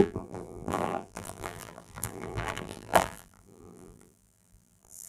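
Paper trimmer's blade cartridge slid along its plastic rail, cutting through cardstock: clicks and a scraping rustle over about three seconds, ending in a sharp click.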